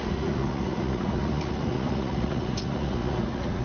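Mr. Heater Big Maxx 80,000 BTU natural gas unit heater running just after lighting: a steady hum from its fan and power-vent motor.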